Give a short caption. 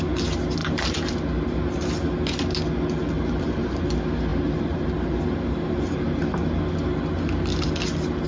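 Tarot cards being handled and set down.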